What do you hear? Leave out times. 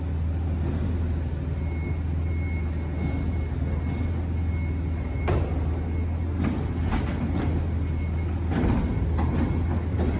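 Rear-loader garbage truck's engine running steadily while its hydraulic bin lifter tips a plastic wheelie bin into the hopper.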